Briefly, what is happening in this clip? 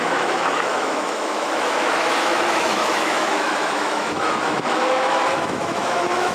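Track-day cars accelerating through a corner, engines pulling hard with notes that rise and fall as the drivers work the throttle and shift.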